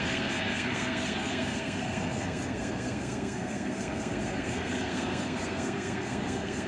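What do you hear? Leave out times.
Steady jet turbine noise around the airport apron: a continuous rush with a thin steady whine, swelling and easing a little a couple of times.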